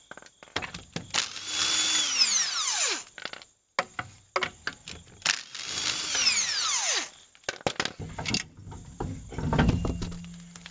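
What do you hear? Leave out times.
Milwaukee M18 cordless impact wrench spinning off the lug nuts of a Chevy Silverado 2500 HD wheel.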